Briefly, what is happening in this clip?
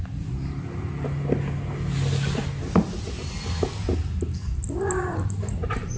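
Kittens pawing and scrabbling at a small cardboard box on a tile floor: light taps and scratches.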